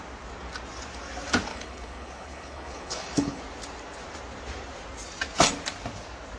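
Firewood logs being shoved into the firebox of a wood-fired stove, knocking against its walls and each other: three sharp wooden knocks about two seconds apart, over a steady low rumble.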